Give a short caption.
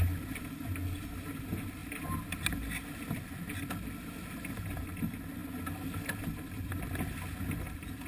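Sailing yacht heeled under sail through choppy water: a steady low rumble of wind on the microphone and water rushing along the hull.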